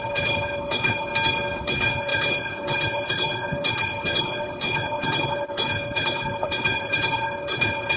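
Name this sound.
crossing bell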